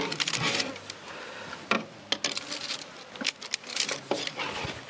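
Metal ladles and spoons clinking and scraping against bowls and a metal pot as soup is ladled out, with insects buzzing throughout.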